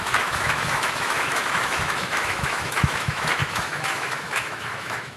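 Audience applauding, dying away just before the end.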